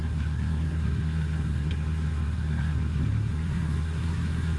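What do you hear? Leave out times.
Yamaha FJR1300's inline-four engine idling through Yoshimura R77 slip-on pipes with the baffles removed.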